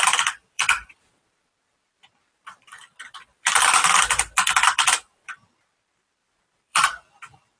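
Typing on a computer keyboard: quick bursts of keystrokes with pauses of a second or more between them, the longest burst about three and a half seconds in.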